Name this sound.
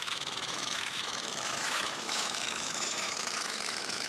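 skateboard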